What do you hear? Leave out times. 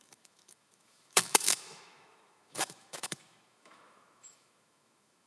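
A few sharp knocks and clatters that echo in a large, reverberant room.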